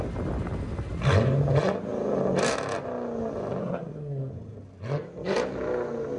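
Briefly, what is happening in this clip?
Chrysler 300 HEMI V8 revved in about five quick blips from idle through a mid-muffler delete with the rear mufflers kept.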